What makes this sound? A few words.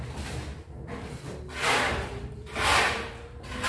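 footsteps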